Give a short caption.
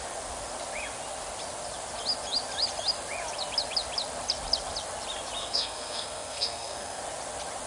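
Steady outdoor background noise, broken several times by quick series of short, high-pitched chirps.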